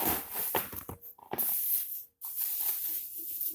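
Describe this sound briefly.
A few short rustles and knocks.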